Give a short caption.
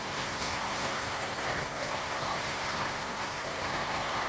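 Model trains running on a model railway layout: a steady whir and rattle of the locomotives' small electric motors and of their wheels on the track.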